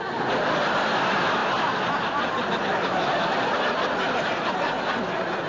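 A crowd of voices laughing and chattering at once, starting abruptly and loud and holding steady.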